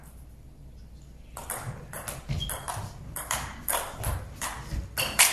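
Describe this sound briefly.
Table tennis ball ticking off paddles and table in a fast rally.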